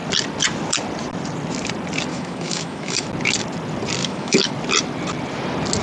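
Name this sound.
stencil brush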